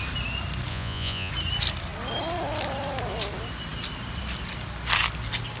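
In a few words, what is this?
young animal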